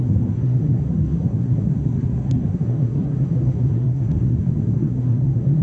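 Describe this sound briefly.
Steady low roar of an Airbus A350's Rolls-Royce Trent XWB jet engines and the rushing air, heard inside the cabin during the climb after takeoff.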